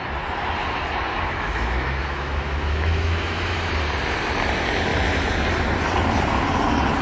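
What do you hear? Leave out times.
Outdoor town ambience.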